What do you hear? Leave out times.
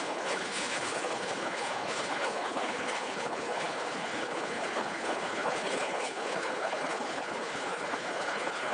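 MBTA commuter rail passenger coaches rolling past close by, their steel wheels clacking over the rail joints in a steady rush of rolling noise.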